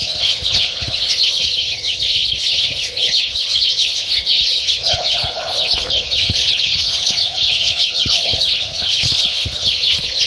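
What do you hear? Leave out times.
Many small birds chirping constantly in a dense chorus.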